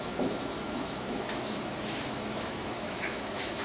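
Marker pen writing on a whiteboard: a series of faint, short squeaky strokes.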